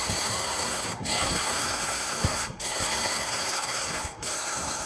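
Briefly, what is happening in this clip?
Wood lathe turning a large cylinder of wood while a hand-held turning tool cuts into it. For most of the clip the cuts come in short repeated strokes over a steady tone.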